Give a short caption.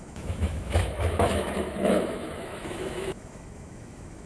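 Skateboard wheels rumbling and clattering on concrete.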